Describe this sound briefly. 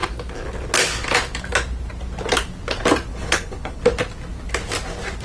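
Stiff plastic clamshell packaging being handled and pried at: scattered sharp clicks and crackles.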